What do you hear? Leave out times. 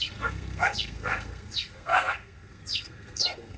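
Short, sharp animal calls scattered through.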